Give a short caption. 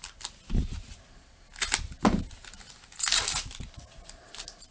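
Foil wrapper of a trading-card pack crinkling and tearing open under gloved hands.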